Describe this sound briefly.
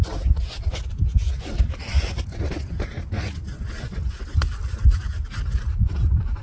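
Footsteps crunching and scraping in packed snow as a person climbs a snow pile, irregular crunches over a low wind rumble on the microphone.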